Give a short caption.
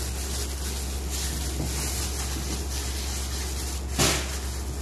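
Disposable plastic gloves rustling and rubbing as hands roll a piece of bread dough into a ball on a plastic-covered table.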